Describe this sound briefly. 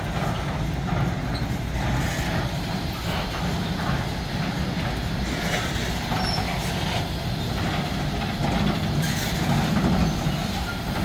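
Freight train of bauxite gondola wagons rolling steadily past: a continuous low rumble of steel wheels on rail, with a clank now and then.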